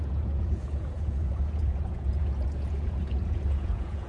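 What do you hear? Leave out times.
Seawater lapping and trickling among breakwater boulders, with a steady low rumble underneath.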